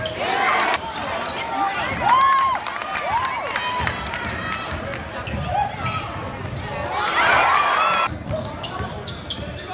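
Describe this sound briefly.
Live college basketball game heard from the stands of a gym: spectators talking, a basketball dribbling on the hardwood court, and a few short louder bursts of crowd noise.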